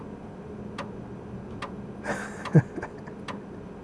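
3.5-inch floppy disk drive loading video data off the disk: its head steps with sharp ticks about once a second. A brief low thump comes about two-thirds through.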